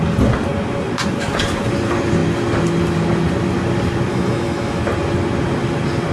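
Steady machine hum of the kind café equipment gives off, with a couple of level tones through it, and one sharp click about a second in.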